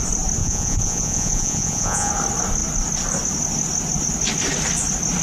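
Crickets chirping in a faint, steady high trill in the night quiet, with a single soft low thump about a second in.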